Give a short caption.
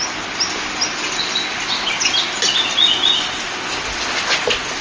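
Steady rain falling, with drops ticking sharply onto a nearby surface a few times.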